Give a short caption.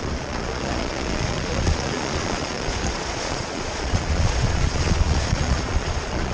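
Rushing whitewater of a river rapid, heard close up from a kayak, with wind buffeting the microphone.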